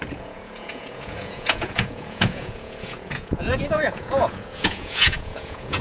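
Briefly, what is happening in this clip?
A small fishing boat's engine running with a steady drone over sea and wind noise, with a few sharp clicks scattered through it.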